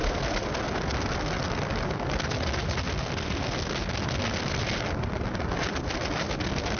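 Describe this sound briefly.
Ford pickup driving along a dirt road: steady tyre noise with a fine gravel crackle, and wind noise.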